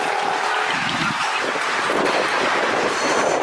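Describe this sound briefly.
Indistinct voices that come and go in swells, with many scattered short clicks and knocks.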